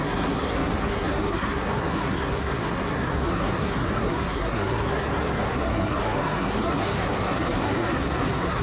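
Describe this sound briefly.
Motorboat under way: its engine running with a steady drone, water rushing past the hull and wake, and wind on the microphone.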